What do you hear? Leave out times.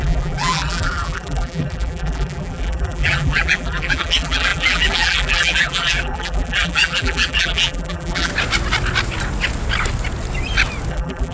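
A flock of gulls calling.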